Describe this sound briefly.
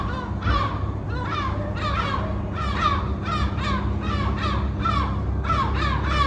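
A flock of gulls calling without pause, many harsh cries overlapping one another.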